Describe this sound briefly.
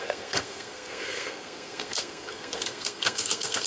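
A detented rotary switch on an old tube tester's front panel being turned through its positions. It gives a few single clicks.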